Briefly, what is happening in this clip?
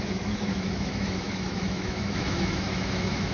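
Steady low machine hum with a faint higher whine over a background haze of noise, unchanging throughout.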